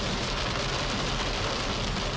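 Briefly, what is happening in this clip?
Heavy rain pelting the roof and windshield of a moving car, heard from inside the cabin as a steady, loud hiss, with the car's road noise rumbling underneath.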